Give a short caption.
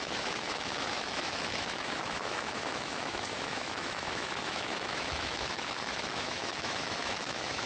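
Steady rainy-season rain falling, in the later part onto the standing water of a flooded rice paddy.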